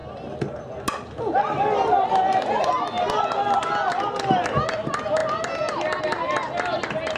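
Softball bat striking the pitched ball with a single sharp crack just under a second in, after a fainter click. Players and spectators then break into shouting and cheering, with scattered clapping.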